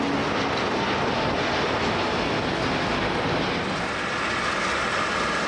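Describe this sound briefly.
Jet engines of a departing Airbus A350-1000, Rolls-Royce Trent XWB engines, with a falling whine.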